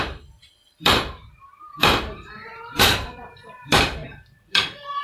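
Sledgehammer strikes on red-hot iron held on a blacksmith's anvil, hand forging with a striker. There are six heavy blows, about one a second, each sharp and fading quickly.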